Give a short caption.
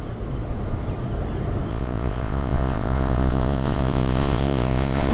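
Express train of LHB passenger coaches behind a WAP-7 electric locomotive passing at speed: a steady rush with rapid clatter of wheels over the rails.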